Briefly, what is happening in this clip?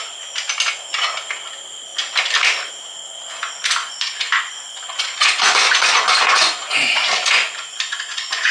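Aluminium case half of a Honda Civic Hybrid CVT being rocked and worked loose by hand: bursts of rapid metallic clinks and knocks as the sticky case half shifts against the transmission.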